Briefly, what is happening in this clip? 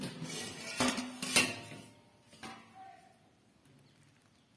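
Steel plate and steel bowl knocking together as the plate is set over the bowl as a lid. Several sharp metal clinks and scrapes.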